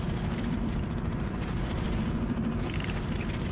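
A baitcasting reel being cranked to bring in a small sand bass, over a steady low rumble with a faint hum that comes and goes.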